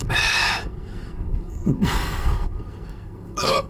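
A man's close-miked breathing and vocal noises: a loud breath about half a second in, another around two seconds, and a short sharp voiced gasp near the end.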